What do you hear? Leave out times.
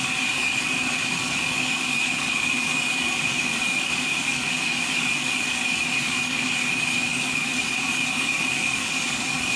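Horizontal band sawmill running.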